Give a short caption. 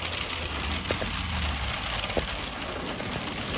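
Heavy rain hissing, with a few sharp drops tapping on the window glass.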